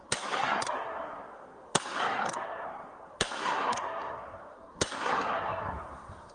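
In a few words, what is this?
revolver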